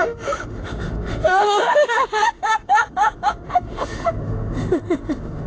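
A girl laughing uncontrollably in high-pitched, breathy pulses, with a quick run of them about a second in, over the steady road rumble inside a moving car.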